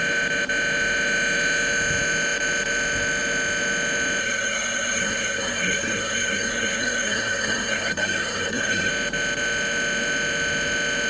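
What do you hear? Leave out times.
Simulated electric-motor whine of an augmented-reality motorized gyroscope model, played through a phone's speaker: a steady hum of several fixed pitches.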